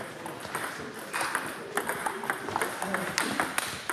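Table tennis rally: the ball clicks sharply off bats and the table at an uneven pace, over the murmur of a busy sports hall.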